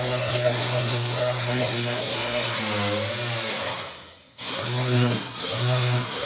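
Handheld air-powered body-shop tool running at a steady pitch, winding down and stopping about four seconds in. It then starts again sharply and is blipped three times, its pitch rising and falling each time, before running steadily again.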